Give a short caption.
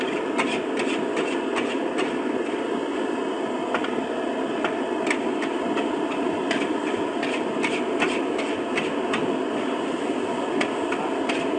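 A metal spatula clanking and scraping in a wok as fried rice is tossed, over a steady loud hiss from the burner.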